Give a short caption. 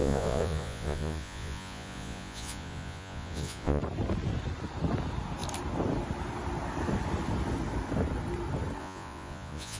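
Modified cars pulling away one after another on a wet road, engines revving up and falling away as each one passes.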